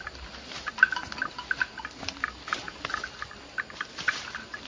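A cow cropping and chewing grass at close range: a string of irregular crisp rips and crunches, with a louder one near the end.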